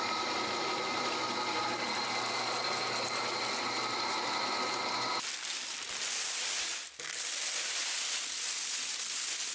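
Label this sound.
electric motor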